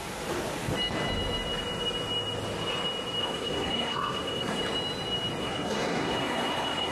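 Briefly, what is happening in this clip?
Car-factory body-shop machinery noise from industrial robots and welding equipment, a steady mechanical din.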